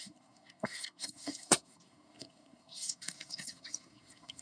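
Baseball cards being shuffled and slid against one another in gloved hands, with soft scraping strokes and scattered clicks. A sharp snap stands out at about one and a half seconds in.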